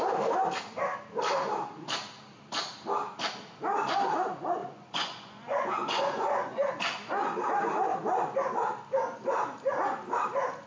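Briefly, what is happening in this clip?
Miniature dachshund puppy barking over and over in quick, short barks.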